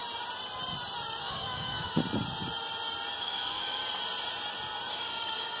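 VA-2080 microdrone's four tiny motors and propellers whining steadily in flight, the pitch wavering slightly. A brief low thump about two seconds in.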